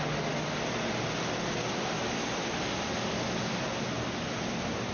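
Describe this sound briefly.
London double-decker buses passing close on a wet road.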